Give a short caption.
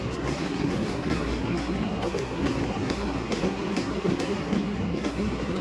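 Basketball arena ambience during live play: a steady din from the crowd and court, with frequent short sharp knocks scattered through it.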